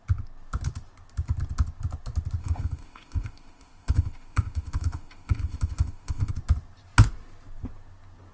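Typing on a computer keyboard: a run of quick key clicks for about seven seconds, with one louder key strike near the end, then the typing stops.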